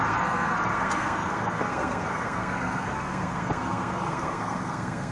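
A road vehicle's noise fading away after it has passed, over a steady low engine hum, with a couple of faint pops.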